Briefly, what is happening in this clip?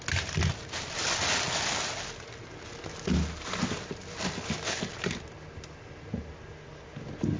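Craft materials being handled on a desk mat: a pair of scissors set down with a thump.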